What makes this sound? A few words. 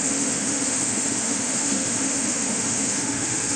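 rushing noise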